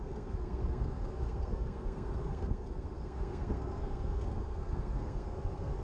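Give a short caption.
Car driving steadily at highway speed on paved road: continuous engine and tyre noise with a deep rumble and a faint steady drone.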